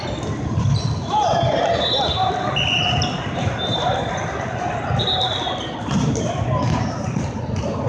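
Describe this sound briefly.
Indoor volleyball rally in a large hall: the ball being struck, sneakers squeaking on the sport-court floor, and players calling out over a steady hum of voices from the surrounding courts.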